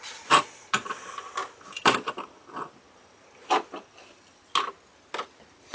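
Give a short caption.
Small hard plastic parts and packaging being handled and set down on a tabletop: a string of sharp clicks and knocks at uneven intervals.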